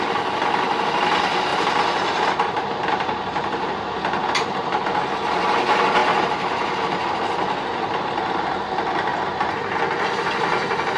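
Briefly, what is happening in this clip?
Electric wood lathe running while a hand chisel cuts into a spinning wooden handle blank.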